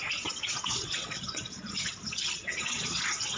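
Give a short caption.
Water running from a washbasin tap, splashing, as soapy, lathered hands are rubbed together and rinsed under it.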